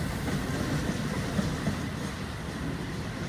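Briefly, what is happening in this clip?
Freight train of bogie hopper wagons rolling past, the wheels clattering over the rails with scattered clicks and a thin steady squeal.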